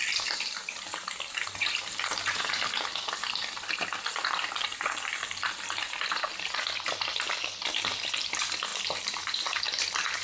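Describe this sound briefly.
Chicken drumsticks and thighs frying in hot oil in a pan: a steady sizzle with dense, constant crackling pops.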